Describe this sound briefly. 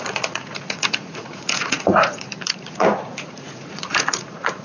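A large paper sheet rustling and crinkling as it is handled and held flat against a magnetic board, broken by several sharp clicks of magnets being pressed on to fix it.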